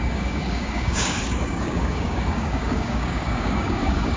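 New York City Subway train on the L line at a station platform: a steady low rumble with a short hiss about a second in.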